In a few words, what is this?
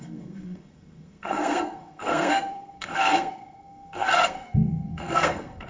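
hacksaw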